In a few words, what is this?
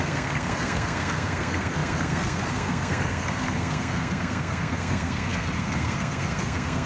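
harvester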